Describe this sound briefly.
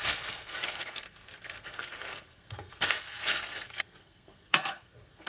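Kitchen handling noises: several spells of rustling and scraping.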